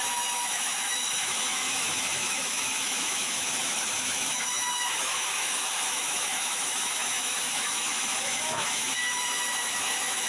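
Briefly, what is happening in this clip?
Large sawmill band saw running with a steady, loud hissing whir while mahogany is sawn into planks.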